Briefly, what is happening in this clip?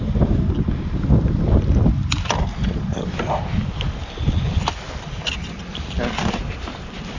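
Low wind rumble on the microphone, with scattered sharp clicks and rustles as a hook is worked out of a catfish's mouth over a landing net.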